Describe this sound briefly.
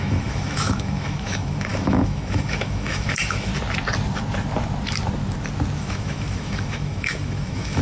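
Close-up chewing of a lettuce and chicken salad.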